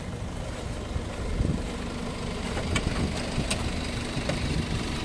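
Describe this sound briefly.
A vehicle engine idling steadily, with wind buffeting the microphone.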